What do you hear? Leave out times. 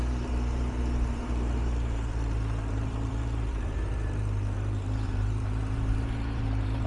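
ATV engine running steadily under way.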